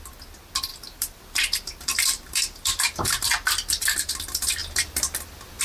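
Rice pudding pouring from a tin into a toilet bowl, landing in the water with a run of irregular small plops and splatters. They start about half a second in and come thickest in the middle.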